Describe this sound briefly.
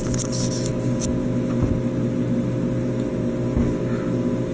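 Plastic binder sleeve pages being handled, with faint rustling and a few soft clicks scattered through, over a steady low electrical hum.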